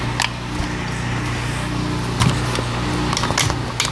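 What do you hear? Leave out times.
Front-loading washing machine running and shaking violently, a steady low hum with a repeating throb and sharp knocks now and then.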